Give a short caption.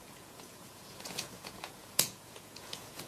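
A cat playing with a bundle of foil-wrapped pencils: irregular sharp clicks and crinkles as the pencils knock together and are pawed, coming in clusters with short pauses between.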